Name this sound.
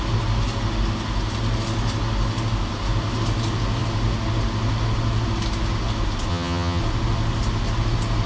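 background hum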